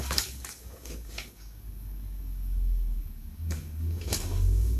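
A paper picture book being handled: a few soft paper rustles and taps over a low rumble of handling noise.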